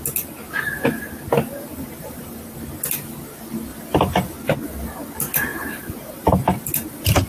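Irregular computer mouse clicks and keyboard taps, a dozen or so short clicks spread unevenly, some with a dull knock under them, heard faintly through a video-call microphone.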